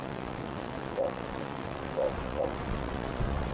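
A dog whining in three short whimpers over a steady hiss of wind and surf.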